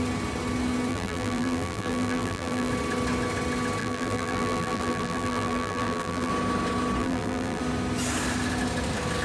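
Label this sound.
baler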